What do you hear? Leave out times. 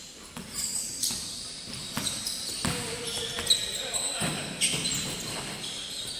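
A basketball bouncing on a hardwood gym floor with repeated sharp thuds, and sneakers giving short, high squeaks. The sound echoes in a large indoor hall.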